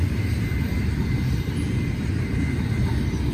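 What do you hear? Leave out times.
Double-stack intermodal freight train's well cars rolling past, a loud steady rumble of steel wheels on the rails.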